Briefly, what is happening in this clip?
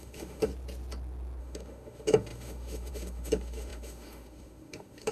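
Small metal clicks and taps as a screwdriver turns the screws holding the bottom burr of a Turin DF64P coffee grinder and moves between them.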